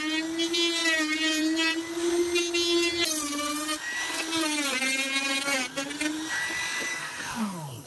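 Hand-held Modern trim router running at full speed as it is pushed through a cut, its high whine dipping in pitch a few times under load. About six and a half seconds in it is switched off and the whine falls away as the motor winds down.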